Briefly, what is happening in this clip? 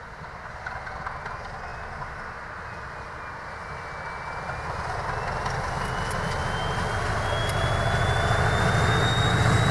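Diesel locomotive hauling a double-deck passenger coach past at speed.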